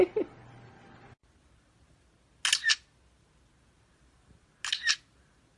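A few short pitched calls over a steady hum stop suddenly about a second in. Then a budgerigar makes two short, sharp double clicks about two seconds apart.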